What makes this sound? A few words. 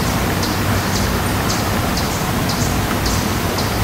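hummingbird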